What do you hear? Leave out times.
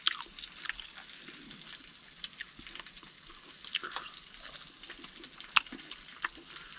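Wet, scattered clicks of chewing and lip-smacking close to the microphone as someone eats grilled pork, over a steady faint high hiss.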